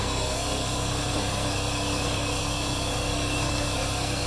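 Handheld power tool running steadily while cutting a metal panel.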